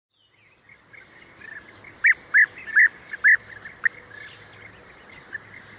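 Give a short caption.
European bee-eaters calling: many overlapping, fairly faint calls.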